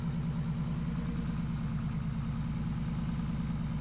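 Fully built, turbocharged RB25DET straight-six of a Nissan Skyline R33, with a Garrett 3582R turbo, idling steadily with an even, regular pulse. The engine is running freshly rebuilt after its ECU problem was diagnosed.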